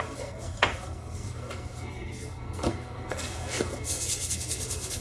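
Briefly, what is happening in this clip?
A few light knocks as a roasting pan and a seasoning container are handled.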